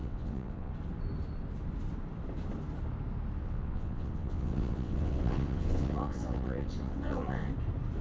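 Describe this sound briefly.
Cabin noise of a double-decker bus under way: a steady low engine and road rumble, easing slightly a couple of times as it slows.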